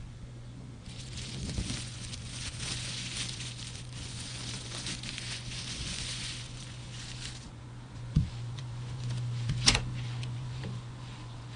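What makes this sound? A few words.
plastic wrap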